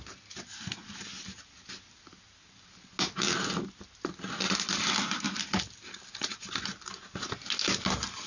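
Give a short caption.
Scissors cutting the packing tape on a cardboard box.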